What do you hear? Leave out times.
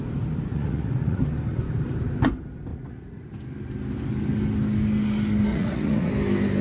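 A motor vehicle's engine running nearby.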